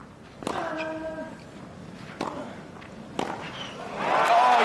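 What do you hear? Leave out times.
A tennis rally on clay.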